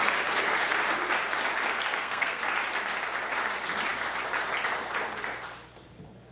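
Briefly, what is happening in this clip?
Audience applauding.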